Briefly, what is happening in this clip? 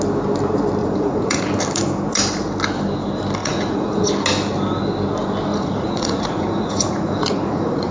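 Cooked blue swimmer crab eaten by hand up close: many irregular sharp clicks and crunches of shell being bitten and cracked apart, with chewing.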